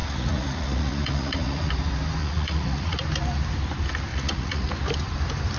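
Footsteps on brick pavers: irregular sharp clicks over a steady low rumble.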